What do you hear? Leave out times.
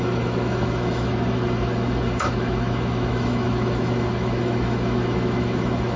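JVC JA-S55 stereo integrated amplifier being switched on.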